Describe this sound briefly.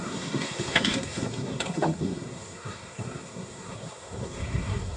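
Outdoor ambience.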